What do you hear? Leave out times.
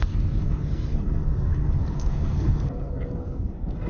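Wind rumbling on the microphone and water around a small boat, with scattered sharp clicks and knocks as a hooked flathead is brought in.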